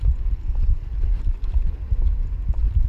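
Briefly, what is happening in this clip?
Low, irregular rumble of movement and wind on a GoPro carried along with a walking guide dog, with a run of light knocks from its steps.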